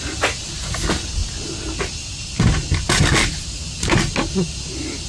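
A few scattered light knocks and clicks over quiet room tone, the loudest about two and a half to three and a half seconds in.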